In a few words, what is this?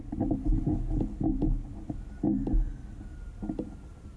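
engine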